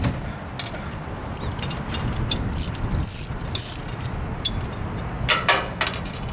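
Hand tools and metal fittings clicking and clinking on the pump end of a Godwin Dri-Prime pump as the injector housing is taken off, over a steady low rumble. A cluster of sharper high clinks comes about halfway through.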